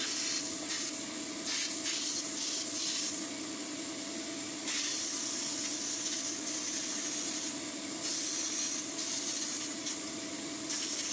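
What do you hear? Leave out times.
Blast-cabinet sandblasting gun spraying abrasive at die-cast toy tractor parts.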